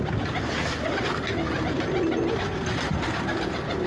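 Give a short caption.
Several domestic pigeons cooing, low repeated coos from different birds overlapping, with a few faint clicks.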